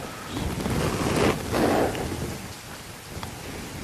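Muffled rustling rumble of heavy vestment cloth moving against a close microphone as the priest bends over the altar, swelling for about two seconds and then dying down.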